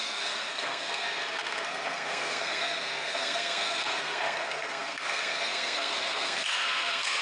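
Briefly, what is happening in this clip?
LG-1122 insole roller press machine and its feed conveyor running: a steady mechanical noise with a few sharp clacks scattered through it.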